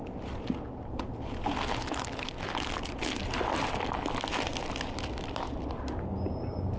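Dry leaf litter and twigs crackling and rustling under a hunter's boots and leafy camouflage suit as he crouches and settles onto the ground, with sharp snaps among the rustle; it swells about one and a half seconds in and eases off near the end.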